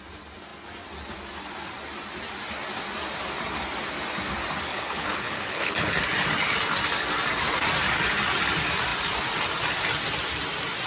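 Lionel O gauge toy electric train running on tinplate track, its motor and wheels making a steady whirring clatter that swells from faint to loud, with a few sharp clicks about halfway through.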